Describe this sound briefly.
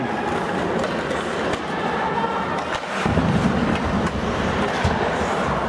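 Live ice hockey play: skates scraping and carving the ice with scattered sharp clacks of sticks and puck, and voices calling out from the rink and stands.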